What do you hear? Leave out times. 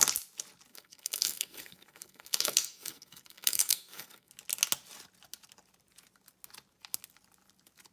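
Hands squeezing and stretching glossy slime, making crackling, popping sounds.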